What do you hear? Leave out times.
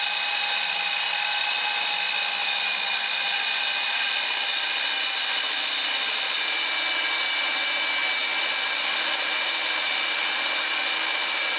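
KOR-IT K-806 electric core drill running on its stand as its core bit cuts into wet concrete.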